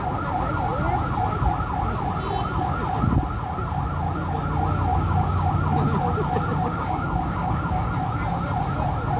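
Fire truck siren sounding a fast yelp, its pitch sweeping up and down about four times a second, over a steady low engine hum.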